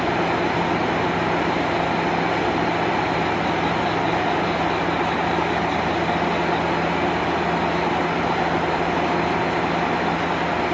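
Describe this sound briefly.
JR Shikoku KiHa 185 diesel railcar idling at a standstill: a steady, even engine hum with no change in pitch or level.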